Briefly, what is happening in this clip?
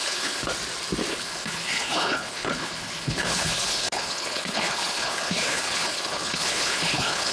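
Thick sauce sizzling in a wok while a spatula stirs it, with irregular sharp clicks and scrapes of the spatula against the metal over the steady sizzle.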